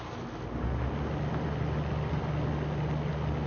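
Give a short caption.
Air-conditioning condensing unit running.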